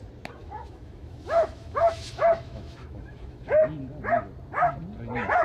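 Hunting hound barking again and again in short, irregular barks, baying at a wild boar.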